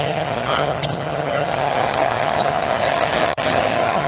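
Basketball arena sound during live play: steady crowd hubbub, sneakers squeaking on the hardwood court and a ball bouncing. The sound cuts out for an instant near the end.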